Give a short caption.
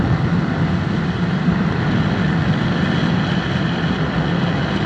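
Microlight aircraft's engine and propeller running steadily in cruise, mixed with wind rush, heard from on board.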